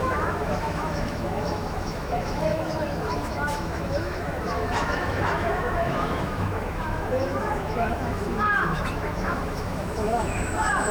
Soundscapes > Urban
003A 091112 0826 SP Resort swimming pool before dinner
Resort swimming-pool atmosphere before dinner. This recording has been made in a resort located in benalmadena Costa (Andalusia, Spain), at the end of a hot and sunny holiday afternoon. One can hear voices of adults and children enjoying their vacation, as well as sounds from the swimming-pool (water, splash) and from the terrace of the small restaurant located just near the pool. Some birds (sparrows, seagulls) can be heard in the background. Recorded in June 2025 with a Yamaha pocketrak c24. Fade in/out applied in Audacity. Please note that this audio file has been kindly recorded by Dominique LUCE, who is a photographer.